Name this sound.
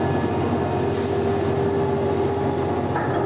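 machinery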